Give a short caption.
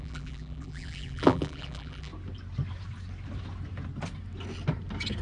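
Fishing boat's engine running with a steady low hum.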